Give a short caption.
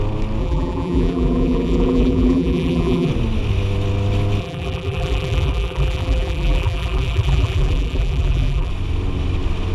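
Ferrari F430's 4.3-litre V8 running at a steady cruise under a rush of wind and road noise.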